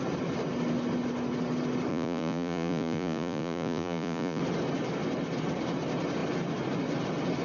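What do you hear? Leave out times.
1981 Porsche 911SC's air-cooled flat-six running hard under acceleration, heard from inside the cabin over steady wind and road noise.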